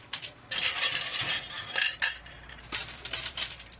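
Aluminium foil crinkling and clam shells clattering against each other as hands pack raw clams into a foil-lined pot, in irregular rustles and clicks.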